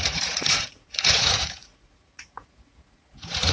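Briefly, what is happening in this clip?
Unpowered 1:87 scale TEP70 diesel locomotive model rolled back and forth by hand on model track.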